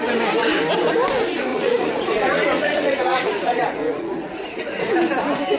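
Overlapping chatter of many people talking at once, no single voice standing out. A single sharp click a little over a second in.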